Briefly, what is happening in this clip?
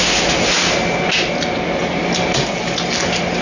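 Wet chewing and smacking of an oversized mouthful of gum, with scattered short clicks and rustles.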